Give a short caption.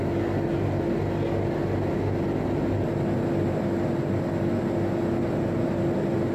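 A steady mechanical hum.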